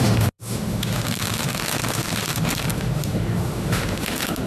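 Shop background with a trolley being pushed, which cuts off abruptly about half a second in. Then a run of short crinkles and clicks from a plastic bag of shredded mozzarella being picked up and handled.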